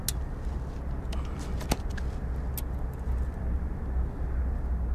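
A few sharp taps and clicks as a tape measure and a crappie are handled on wooden dock boards, over a steady low rumble.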